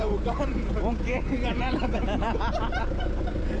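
Several people talking and laughing at once over the steady low rumble of street traffic and a nearby vehicle engine.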